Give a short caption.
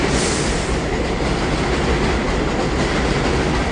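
New York subway trains on elevated track.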